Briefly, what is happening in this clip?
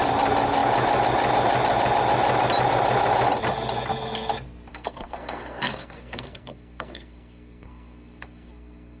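Electric Singer sewing machine stitching a half-inch seam through layered cotton.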